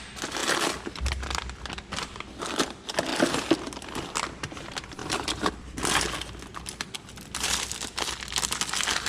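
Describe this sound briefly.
Clear plastic bag crinkling and rustling as hands rummage through the loose screws and bolts inside it, searching for matching pieces.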